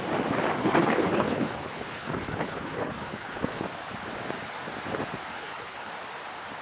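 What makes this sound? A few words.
wind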